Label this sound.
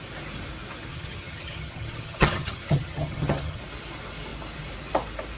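dishes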